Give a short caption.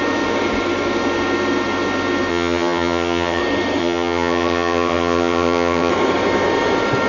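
Miele Scout RX2 robot vacuum cleaner running steadily as it sweeps a tiled floor, its side brushes turning: an even whirr with several steady whining tones held throughout.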